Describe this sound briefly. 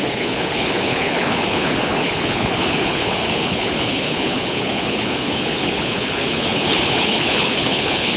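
Ocean surf breaking on a sandy beach: a steady wash of waves.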